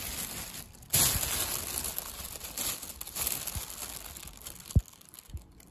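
A thin plastic bag full of clipped cat fur crinkling and rustling as it is handled, in uneven bursts. There is a soft thump about five seconds in.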